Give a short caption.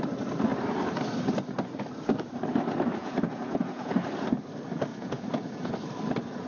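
Alpine slide sled running fast down its trough track: a continuous rumbling rattle with frequent sharp clacks.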